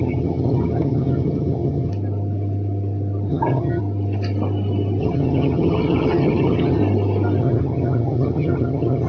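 A steady low hum over a dull, constant rumble, with one brief knock about three and a half seconds in.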